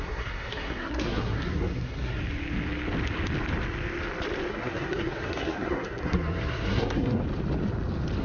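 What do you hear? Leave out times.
Wind rushing over the microphone and tyre rumble from a Zero 10X electric scooter riding fast along a gravel path. A steady motor whine comes and goes several times, with rattling knocks over bumps throughout.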